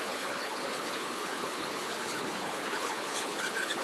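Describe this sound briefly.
Floodwater rushing and churning through a street: a steady, even sound of fast-flowing water.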